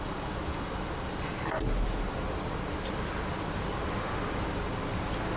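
A single sharp knock about two seconds in, over a steady low hum.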